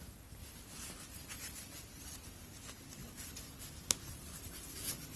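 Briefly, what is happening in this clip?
Braided rope rustling and scraping against itself and the fingers as a bowline is tied.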